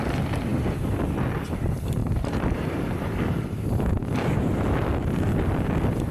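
Loud, steady wind noise buffeting the microphone of a camera carried on a mountain bike riding fast downhill.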